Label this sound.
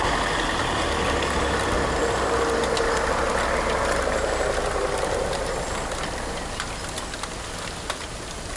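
thunder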